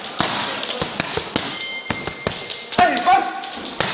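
Boxing gloves smacking focus mitts in an irregular series of sharp punches. A short vocal cry comes about three seconds in.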